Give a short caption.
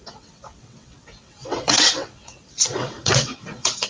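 Typing on a computer keyboard: irregular clusters of key clicks with short pauses between them.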